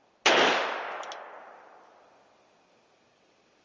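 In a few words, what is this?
revolver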